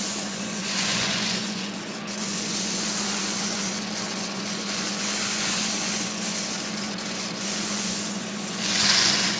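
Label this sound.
torch flame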